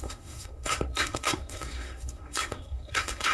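A deck of oracle cards being shuffled by hand: a string of short, crisp, irregular card snaps, the loudest a little past three seconds in.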